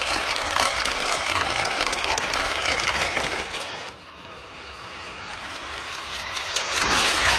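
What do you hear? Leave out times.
Motorised LEGO trains running on plastic LEGO track, a steady mechanical rattle of small wheels and motors.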